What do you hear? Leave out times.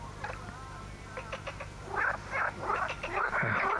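Frogs calling from the lake, a run of rapid pulsed croaks repeated in clusters.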